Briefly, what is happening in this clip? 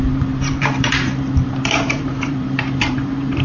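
Small plastic clicks and scrapes as a SIM card is pushed into a Huawei 4G router's slot, over a low steady hum.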